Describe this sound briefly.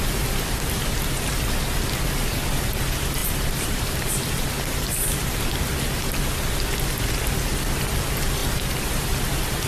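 Steady rain falling, an even hiss of rain with a few faint drop ticks here and there.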